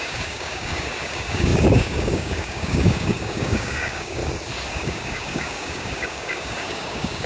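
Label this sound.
wind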